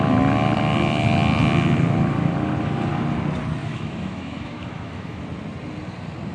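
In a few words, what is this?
vehicle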